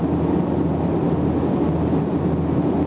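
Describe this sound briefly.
Steady cabin noise of an Airbus A321 climbing after takeoff: the drone of its jet engines and the rush of air, heard from inside the cabin. It is low and even, without change.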